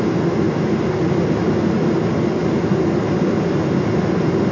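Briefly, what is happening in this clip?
Steady drone of a Cessna P210 Centurion's turbocharged six-cylinder engine and propeller, heard from inside the cabin in flight.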